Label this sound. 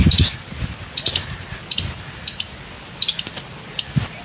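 clicking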